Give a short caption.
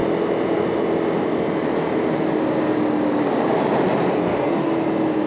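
Honda CBR250 motorcycle engine heard from the rider's helmet, its pitch falling and rising as it is throttled up and down, over steady wind and traffic noise.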